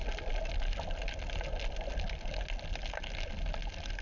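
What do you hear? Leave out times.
Underwater ambience heard through a submerged camera: a steady hiss and low rumble with many scattered sharp clicks and crackles.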